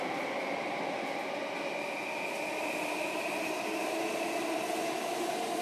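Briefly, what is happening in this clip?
SMRT C830 Circle Line metro train running through a tunnel, heard from inside the carriage: a steady rumble of running noise with a traction-motor whine that climbs slowly in pitch as the train gains speed.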